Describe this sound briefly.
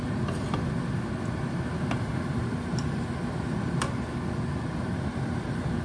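A steady low hum runs throughout.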